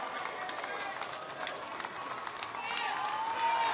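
Dense, rapid clicking of many press camera shutters, with crowd voices calling out over it, louder near the end.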